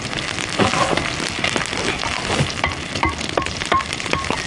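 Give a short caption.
Bear meat frying in a cast-iron skillet over a campfire.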